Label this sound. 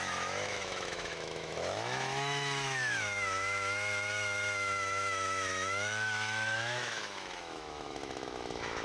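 post hole auger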